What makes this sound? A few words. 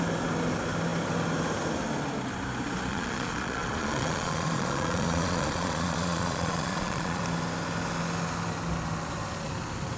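tractor engine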